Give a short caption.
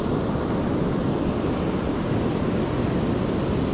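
Ocean surf breaking and washing up a sandy beach, a steady rushing noise mixed with wind buffeting the microphone.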